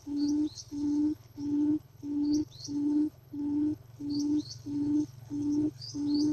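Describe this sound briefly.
Quail calling.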